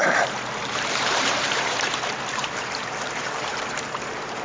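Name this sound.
waves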